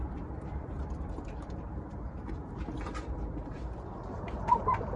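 Hens feeding, with soft low murmuring, light pecking clicks and a few short clucks about four and a half seconds in.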